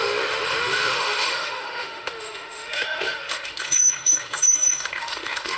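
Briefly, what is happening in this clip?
Trials motorcycle two-stroke engines revving up and down over and over.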